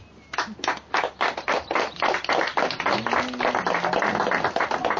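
Audience applause: hand clapping starts about half a second in with a few separate claps, then thickens into dense, steady clapping.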